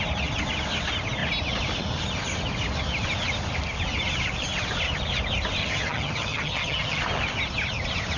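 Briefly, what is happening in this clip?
A flock of meat chickens (broilers) in a movable chicken tractor peeping and clucking together in a steady high chatter of short falling calls, with a few brief knocks now and then.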